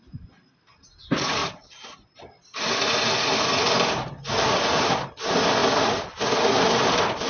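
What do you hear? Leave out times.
Cordless drill driving a reciprocating-saw adapter head, cutting into a wooden post. Two short bursts first.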